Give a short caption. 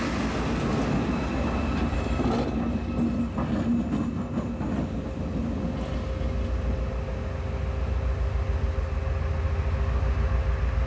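Captrain locomotive passing slowly close by, its machinery humming steadily with a few held tones and its wheels clacking over the rails.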